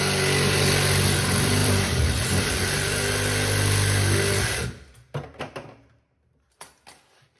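Cordless reciprocating saw (Sawzall) cutting a 1.5-inch plastic sink drain tailpiece to length. It runs steadily for about five seconds and stops, then a few light knocks and clicks follow.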